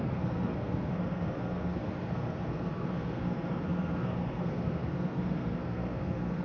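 Tri-Rail diesel locomotive idling while stopped at a station platform: a steady, low engine hum that does not change.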